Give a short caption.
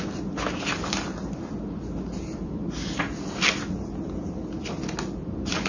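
Paper pages of a handmade junk journal being turned by hand, giving a few soft rustles and flicks, over a low steady hum.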